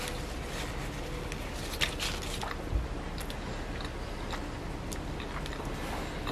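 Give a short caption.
Someone chewing and biting into a bagel.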